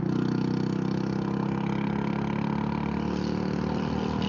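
Honda Super Cub C125's single-cylinder engine running under way, with a brief drop in pitch right at the start and then a steady pull.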